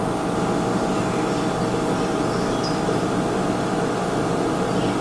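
Steady hum with a few faint steady tones and no distinct events: kitchen room tone.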